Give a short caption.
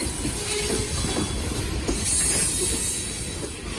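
Loaded freight cars of a gravel train rolling past: a steady low rumble of steel wheels on rail, with a brief high wheel squeal.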